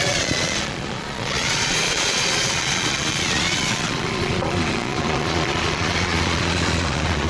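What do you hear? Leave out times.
Electric hand drill running in several runs with short pauses, its motor pitch shifting as it works, drilling pilot holes for wood screws.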